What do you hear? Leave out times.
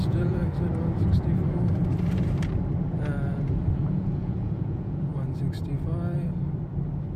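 Steady road and engine noise heard inside a car's cabin at highway speed on wet pavement, a constant low rumble.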